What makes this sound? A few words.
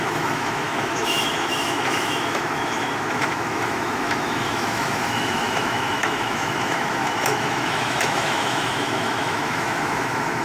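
sewing machine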